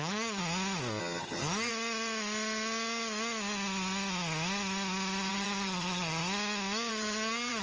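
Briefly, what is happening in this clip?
Two-stroke chainsaw cutting into a large tree trunk behind the felling notch. Its engine pitch dips and recovers over and over as the chain bogs down in the wood.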